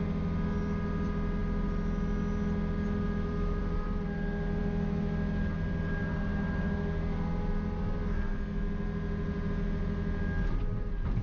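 Takeuchi excavator's diesel engine running steadily under working load, heard from inside the cab. Several steady hydraulic whining tones start and stop as the boom swings the bucket over the truck and back. A couple of short knocks come near the end.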